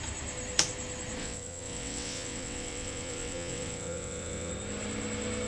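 Papst TYP 8550 N 230 V AC axial fan, 80 mm square, starting up on mains power: a single click about half a second in, then a faint hum that rises slowly in pitch as the fan spins up. The quiet rush of air is normal running noise, not a fault.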